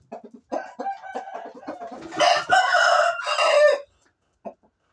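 A rooster crows once, a loud call of about a second and a half that starts a little before halfway. Before it come a run of short clucking calls.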